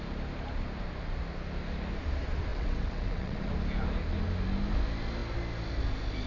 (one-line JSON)
{"title": "永鎮海濱公園, Yilan County - At the beach", "date": "2014-07-26 15:06:00", "description": "At the beach, Sound wave, Birdsong sound, Small village\nSony PCM D50+ Soundman OKM II", "latitude": "24.77", "longitude": "121.82", "altitude": "15", "timezone": "Asia/Taipei"}